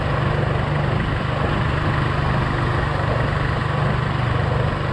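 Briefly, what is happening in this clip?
12 hp Copperhead surface-drive mud motor running steadily under way, pushing a small duck boat along. The engine note holds even, shifting abruptly a few times where clips are joined.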